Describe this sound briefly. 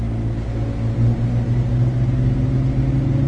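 Car engine running steadily while stopped, heard from inside the car.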